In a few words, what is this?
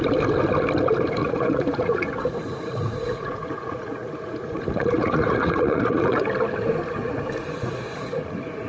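scuba regulator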